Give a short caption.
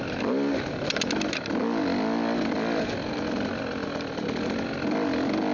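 KTM 300 XC two-stroke single-cylinder dirt bike engine, heard from a camera mounted on the bike, revving up and falling back again and again with the throttle. Sharp clicks and knocks come through now and then.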